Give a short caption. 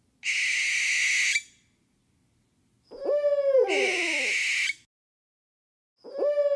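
Owl calls.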